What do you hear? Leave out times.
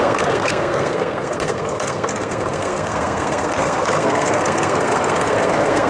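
Model train rolling on metal track, heard from a car close behind the wheels: a steady mechanical rattle with frequent small clicks.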